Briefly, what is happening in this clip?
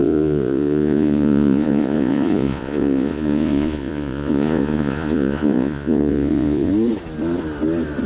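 2001 Yamaha YZ250 two-stroke dirt bike engine, bored out to 295 cc with an Eric Gorr woods port, being ridden along a dirt trail. Its pitch repeatedly rises and falls as the throttle is worked, with frequent brief dips where the throttle is rolled off.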